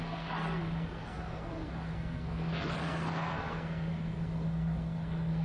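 Small waves washing onto the beach, surging about every three seconds with the loudest near the middle. Under them runs a steady low motor hum.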